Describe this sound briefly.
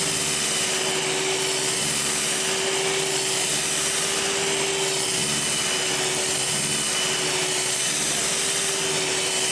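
Electric hand mixer running steadily at high speed, its twin beaters whipping cream stiff in a ceramic bowl.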